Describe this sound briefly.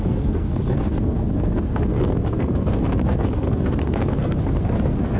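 Wind rushing and buffeting over the microphone from a moving train, over the steady low rumble of the train running.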